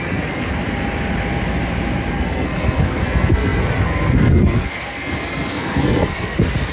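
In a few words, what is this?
jet airliner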